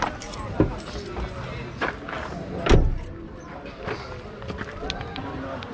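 Clicks and knocks around a car, the loudest a single heavy thump about two and a half seconds in, as of a car door being shut, with faint voices in the background.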